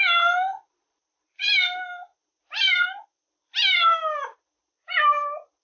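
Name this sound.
cat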